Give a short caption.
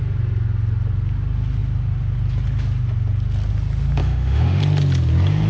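Off-road 4x4 engines running under load while climbing.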